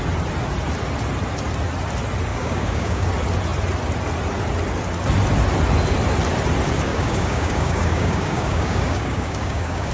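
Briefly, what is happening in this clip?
Steady rain: a dense, even hiss with a low rumble underneath. The texture shifts abruptly a few times.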